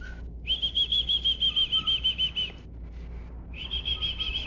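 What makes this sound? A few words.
emu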